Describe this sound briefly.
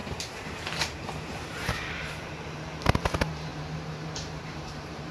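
Handling noise from a phone camera being panned: scattered light clicks.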